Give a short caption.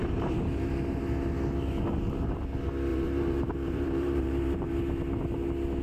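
40-horsepower outboard motor running steadily as it drives a small open boat at speed, with wind buffeting the microphone.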